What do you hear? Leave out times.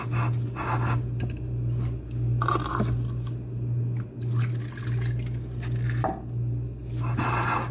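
Batter being made in a glass bowl: liquid poured in, and a wire whisk and cup clinking against the glass several times, over a steady low hum.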